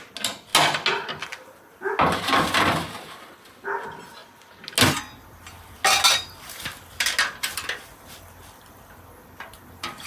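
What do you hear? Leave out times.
Metal clanks and knocks as a brass samovar and a large metal cooking pot are handled with tongs.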